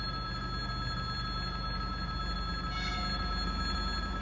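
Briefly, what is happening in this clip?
Railway level-crossing warning bell ringing continuously while the barriers are down.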